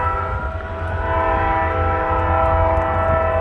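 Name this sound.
train horn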